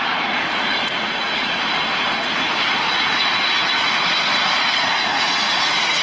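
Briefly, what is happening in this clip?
Jet engines of a Boeing 757-200 on landing approach with gear down, growing steadily louder as the airliner nears, a rushing roar with a steady high whine on top.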